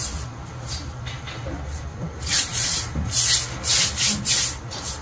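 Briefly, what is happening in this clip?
Floured hands rubbing together to scrape sticky bread dough off the palms and fingers: faint, irregular dry rubbing strokes.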